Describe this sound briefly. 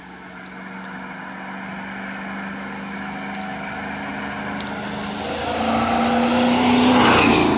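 A car approaches and drives past on a wet road.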